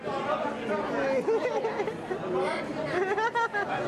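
Several people talking at once in a crowded room: loud, overlapping conversation, briefly dipping just after the start.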